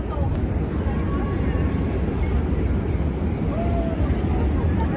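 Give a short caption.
Steady low outdoor rumble with faint, scattered voices of people nearby.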